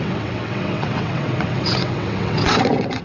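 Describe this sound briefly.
Handling noise from a phone being repositioned by hand: scattered clicks and knocks.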